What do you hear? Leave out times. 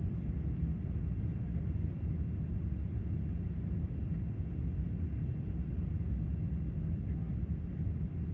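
Boeing 747's engines at takeoff power, heard inside the cabin over the wing: a steady, loud low rumble through the climb-out that slowly grows a little quieter.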